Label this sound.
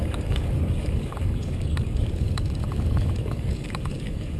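mountain bike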